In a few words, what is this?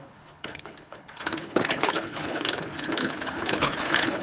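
ratchet wrench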